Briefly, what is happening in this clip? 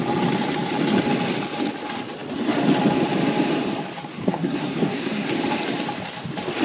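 Wind buffeting the microphone while moving fast downhill on a ski run, mixed with edges scraping over packed snow.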